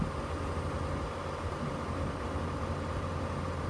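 Rollback tow truck's engine idling steadily.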